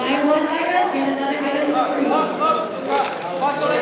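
Voices talking and calling out, several overlapping at times, with a short sharp noise a little past three seconds in.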